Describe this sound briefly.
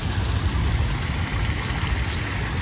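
Light rain falling on leaves and paving.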